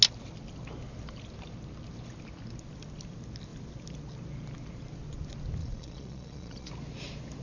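A steady low hum runs throughout, with a few faint clicks and rustles as a crucian carp and a landing net are handled, and a soft low thump near the end.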